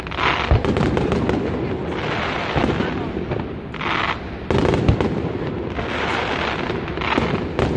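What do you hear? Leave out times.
Aerial firework shells bursting in a display: a string of sharp bangs, with bursts of crackling hiss between them.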